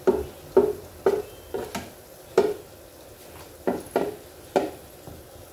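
Perforated skimmer knocking against the wire basket of an electric deep fryer while frying dough balls (mikate) are turned in the oil. There are about ten sharp knocks at roughly two a second, and they stop about four and a half seconds in.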